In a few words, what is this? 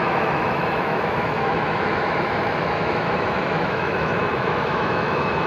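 jet engine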